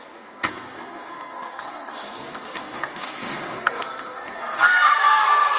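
Table tennis ball clicking off bats and table in a rally, roughly one hit a second, then loud shouting voices from about four and a half seconds in.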